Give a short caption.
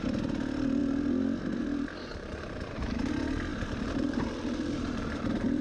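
Husqvarna TE300 two-stroke dirt bike engine under repeated bursts of throttle.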